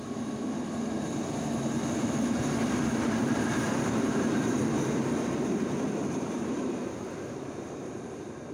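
Alsthom AHK diesel-electric locomotive running past at low speed while shunting, its engine a steady drone with a held hum. The sound swells as it comes alongside and fades as it moves away.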